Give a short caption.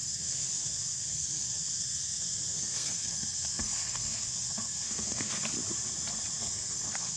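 Steady high-pitched drone of insects in the trees, with a low rumble underneath.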